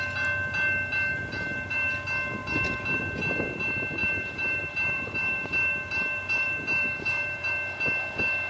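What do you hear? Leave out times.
Railway work train with an electromagnet crane, reclaiming scrap iron along the track: a steady high-pitched whine made of several tones runs throughout, over a low rumble and faint regular ticking.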